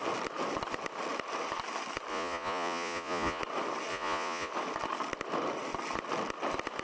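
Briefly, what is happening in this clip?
Professional firework display heard from the firing site.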